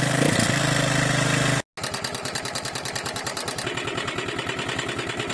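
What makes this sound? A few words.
motorcycle engine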